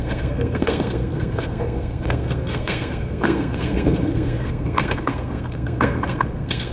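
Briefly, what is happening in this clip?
Hard plastic side covers of a Grammer MSG65 seat being handled and fitted back onto the seat frame: an irregular string of sharp clicks, taps and clunks.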